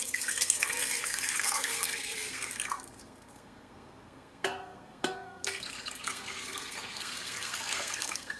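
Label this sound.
pouring water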